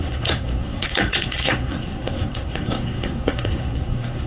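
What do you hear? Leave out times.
Thin plastic card sleeve crinkling and crackling in short, irregular bursts as a baseball card is handled and slid into it.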